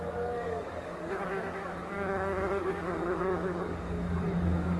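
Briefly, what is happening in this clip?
Wasps buzzing in flight close by.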